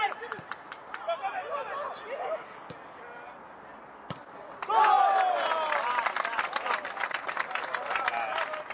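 Footballers calling to each other on the pitch, a single sharp kick of the ball about four seconds in as the shot goes in, then loud shouts of celebration and rapid hand clapping after the goal.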